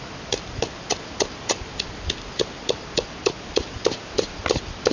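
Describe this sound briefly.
A pestle pounding salt and aromatics into a paste in a coconut-shell bowl.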